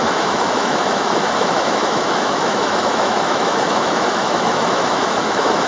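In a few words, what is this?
river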